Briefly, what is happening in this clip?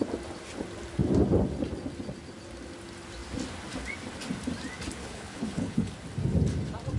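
Steady rain falling.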